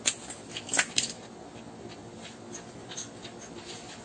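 A few light clicks and taps in the first second or so as a pen and a plastic ruler are picked up and laid on the paper, then near silence.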